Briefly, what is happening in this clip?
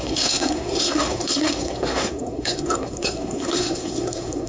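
Wire whisk beating thick waffle batter in a stainless steel mixing bowl, its wires clinking and scraping against the bowl in quick, irregular strokes.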